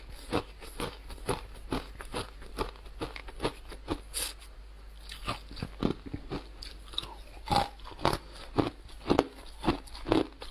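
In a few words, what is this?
ice eating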